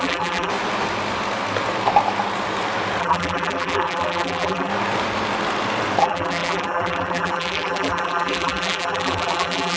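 Automatic water cup filling and sealing machine running with a steady mechanical hiss and whir, and a short sharp clack about every four seconds as it cycles.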